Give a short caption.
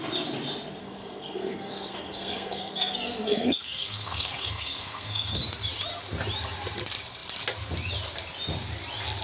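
A metal spatula stirs onions and chilli powder in an iron wok.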